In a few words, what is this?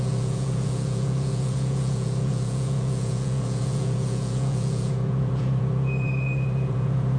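spray gun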